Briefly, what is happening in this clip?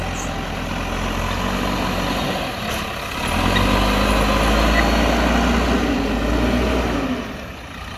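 Diesel engines of a JCB backhoe loader and a tipping tractor running.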